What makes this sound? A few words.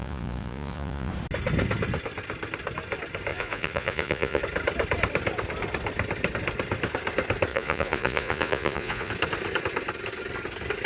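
construction machine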